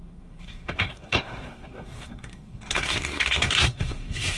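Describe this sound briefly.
Deck of tarot cards being riffle shuffled: a couple of taps as the deck is split.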